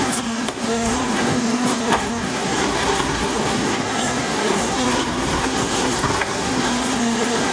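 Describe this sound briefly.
Rear-loader garbage truck running with its hydraulics working as the cart tipper lifts and dumps carts into the hopper: a steady mechanical din with a hum that comes and goes, and a few sharp knocks of carts and trash against the hopper.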